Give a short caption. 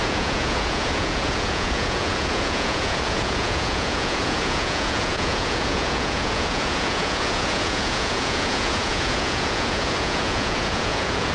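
Snoqualmie Falls in flood stage, its heavy torrent of water plunging into the pool below with a loud, steady roar.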